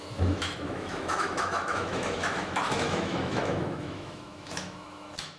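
1970 HIRO elevator with inner doors: a low thump, then the cab's inner doors slide with a rattling noise for about three seconds, followed by two sharp clicks before the low running hum stops.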